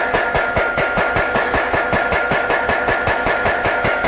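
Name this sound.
power hammer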